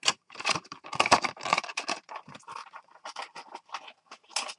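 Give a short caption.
Handling noise close to the microphone.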